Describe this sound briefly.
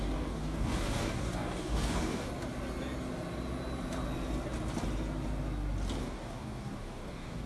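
Bus engine and drivetrain heard from inside the passenger saloon: a steady low rumble with engine notes that shift in pitch.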